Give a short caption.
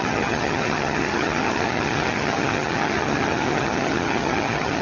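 Surf breaking along a wide sandy beach, heard as a steady, even hiss with no distinct individual wave crashes.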